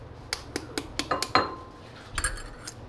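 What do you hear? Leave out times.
Raw eggs being cracked: shells tapped with a metal fork and broken open by hand over a glass bowl, giving scattered sharp taps and cracks with a few quicker clusters and light clinks.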